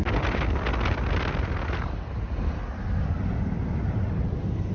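Vehicle driving at road speed: a steady low road rumble with wind noise, and a louder rushing swell in the first two seconds.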